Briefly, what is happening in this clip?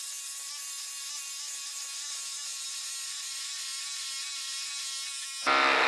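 DeWalt DCF850 Atomic brushless impact driver hammering a 3/8-inch lag screw into dense wood, fast-forwarded so its rapid impacts run together into a steady buzz.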